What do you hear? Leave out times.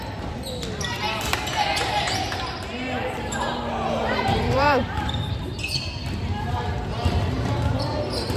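A basketball bouncing repeatedly on a hardwood gym floor during play, heard in the echo of a large gym, with voices of players and spectators throughout.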